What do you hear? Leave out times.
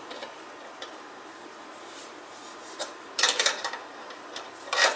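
Irregular metallic clicks, clinks and scraping from hand tools and fittings being worked on a gas conversion burner, coming in short clusters over a steady faint hiss.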